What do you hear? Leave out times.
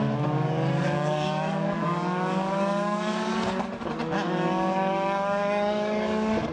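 Formula 3 racing car engines accelerating hard out of a chicane. The engine note climbs and drops back with each upshift, over and over.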